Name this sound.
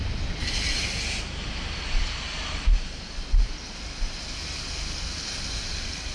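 frying pan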